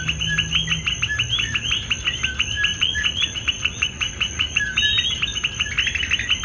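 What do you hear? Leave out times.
Dense night chorus of coquí frogs: many overlapping chirping calls repeating fast, with no break. A steady high-pitched whine sits above them.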